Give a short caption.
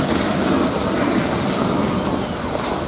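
Sika deer feeding at a trough: rustling feed and munching, with a few sharp clicks.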